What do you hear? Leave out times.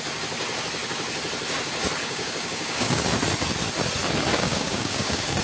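Sawmill band saw running with a steady machine hum.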